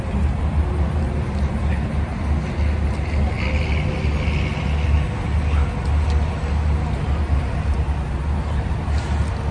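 Steady rumble of highway traffic, with a brief higher hiss about three and a half seconds in.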